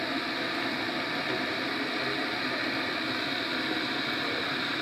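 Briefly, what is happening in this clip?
Steady, even hiss with no words and no distinct events.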